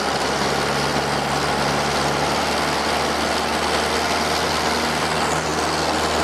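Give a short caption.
Cessna single-engine light aircraft's piston engine and propeller heard from inside the cabin during takeoff.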